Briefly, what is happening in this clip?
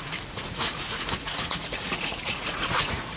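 Bichon puppy chewing and mouthing a soft toy on a play mat: faint, irregular clicks, scratches and rustles, with a couple of sharper clicks.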